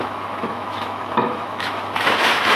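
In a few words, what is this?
cooking pot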